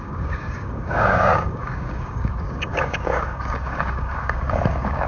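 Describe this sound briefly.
A piebald cob horse cantering and bucking loose on grass: its hoofbeats.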